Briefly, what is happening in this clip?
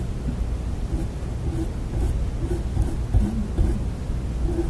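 Small brush scrubbing the terminal end of a coil form soaked in contact cleaner to clean off dirt: a light, scratchy rubbing.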